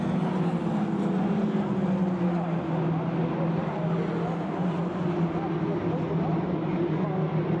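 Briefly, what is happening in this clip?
A pack of four-cylinder Mini Stock race cars running laps on a short paved oval, many engines overlapping at once. Their pitch keeps rising and falling as the cars brake into the turns, accelerate off them and pass by.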